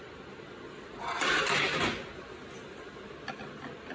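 A quick run of three sharp clacks of hard kitchenware knocking against a plate or counter about one and a half seconds in, then a couple of faint ticks near the end.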